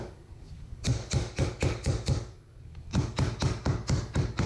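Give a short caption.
Mallet tapping floor tiles down into fresh mortar to bed them.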